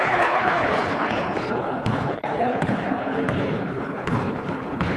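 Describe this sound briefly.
Sounds of a youth basketball game in play: a basketball bouncing on a hardwood gym floor, repeated short high sneaker squeaks, and the voices of players and spectators calling out.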